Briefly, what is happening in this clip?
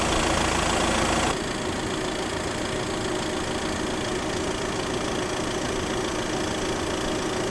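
A car engine idling steadily.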